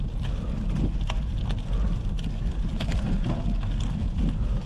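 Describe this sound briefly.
Gravel bike riding over a gravel track: a steady rumble of wind on the GoPro's microphone and the tyres rolling, with scattered sharp clicks of stones under the wheels.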